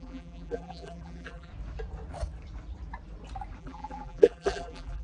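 Pani puri being eaten close to the microphone: scattered small crunches, clicks and wet mouth sounds from the crisp shells and their spiced water. A sharper crack comes about a second before the end.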